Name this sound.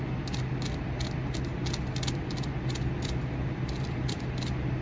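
wood carving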